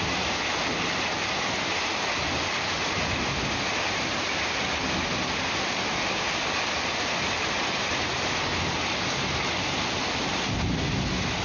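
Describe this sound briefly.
Thunderstorm.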